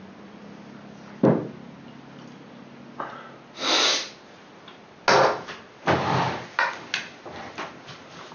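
A drinking glass set down on a wooden table with a sharp knock, a short breathy exhale, then a wooden dining chair knocking and scraping as someone gets up from the table, followed by a few lighter knocks and shuffling.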